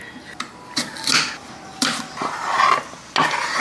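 Kitchen knife cutting through tomato and knocking on a wooden chopping board: about five sharp separate knocks at uneven intervals, with softer scraping of the blade on the board between them.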